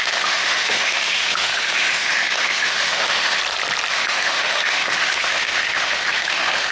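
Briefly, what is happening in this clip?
Whole mackerel deep frying in hot oil, a steady dense crackle and sizzle, with a metal spatula moving the fish in the pan now and then.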